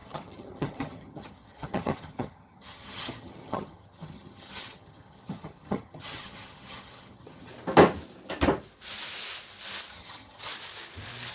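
Kitchen handling sounds: a string of clicks, knocks and clatter of cupboard doors, pots and utensils, broken by several short bursts of hiss. The loudest is a heavy knock about eight seconds in, with a second one just after.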